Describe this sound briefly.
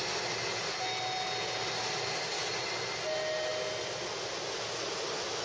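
Railway station ambience.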